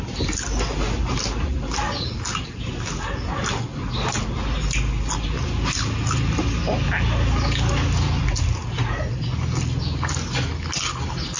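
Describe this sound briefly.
Close-miked chewing and biting of sisig and fried rice eaten by hand, with many short wet mouth clicks and smacks.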